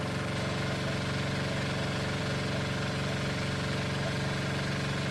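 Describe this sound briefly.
Small stationary engine running steadily, driving a bowl-type meat grinder that chops beef into bakso dough.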